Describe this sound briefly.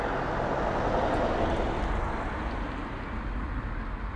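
A car passing by on the street.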